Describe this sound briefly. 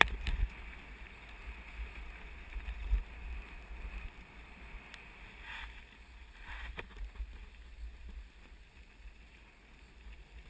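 Wind buffeting the microphone as a mountain bike rolls down a dirt forest road, a gusty low rumble that grows louder as the bike picks up speed, with the tyres and bike rattling over the gravel and a few sharp clicks from bumps.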